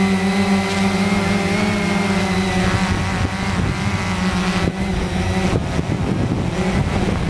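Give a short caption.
Cheerson CX-20 quadcopter's four brushless motors and propellers whirring in flight, heard close up from the camera on the airframe.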